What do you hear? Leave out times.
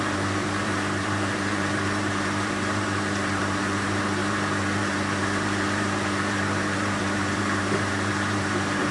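BEKO front-loading washing machine running mid-cycle on its Dark Textiles program: a steady, unbroken hum over a wash of drum and water noise.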